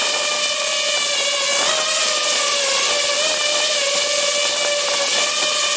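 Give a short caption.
DJI FPV quadcopter's motors and propellers whining steadily in flight, a high buzzing tone over a strong hiss, its pitch wavering slightly.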